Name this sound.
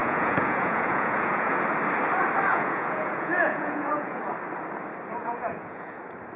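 wind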